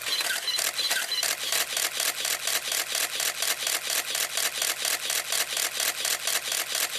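A rapid, even run of sharp clicks, about six a second, like a camera shutter firing in burst, with a brief break just after the start and a sudden stop near the end.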